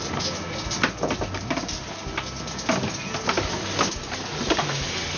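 Food sizzling and frying in a pan on a galley stove: a steady hiss with many sharp crackles and clicks.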